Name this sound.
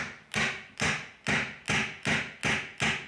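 hammer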